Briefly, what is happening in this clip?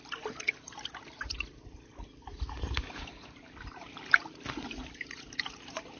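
River water sloshing and trickling around people wading waist-deep, with scattered small splashes and drips.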